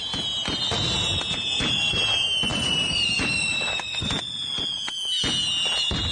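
Fireworks: repeated bangs and crackles over a low rumble, with high whistles slowly falling in pitch.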